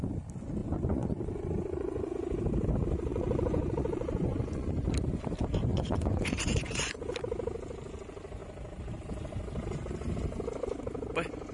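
Wind rumbling on the microphone with a rapid fluttering buzz from a large kite's sail flapping as it is launched and climbs. A brief shout about six and a half seconds in.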